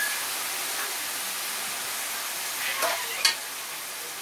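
Water poured from an aluminium kettle onto rice frying in a large pot, hissing and sizzling steadily as it hits the hot pan. A couple of sharp metal clinks from the ladle against the pot come about three seconds in.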